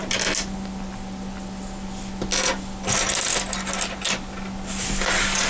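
Loose plastic Lego bricks and plates clicking and clattering faintly against each other as fingers rummage through a pile, searching for a piece; a handful of separate light clicks.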